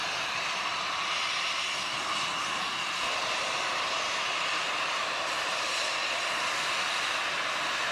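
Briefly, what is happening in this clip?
LNER Gresley A4 Pacific steam locomotive 60019 Bittern moving slowly, with a loud steady roar of escaping steam: the safety valves are blowing off and the cylinder drain cocks are open.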